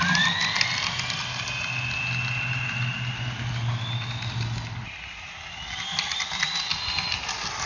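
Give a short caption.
Motor of a radio-controlled car whining as it speeds up.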